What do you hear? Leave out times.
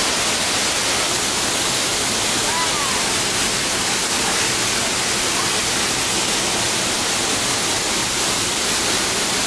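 Trümmelbach Falls, a waterfall pouring through a narrow rock gorge: a loud, steady rush of water with no let-up.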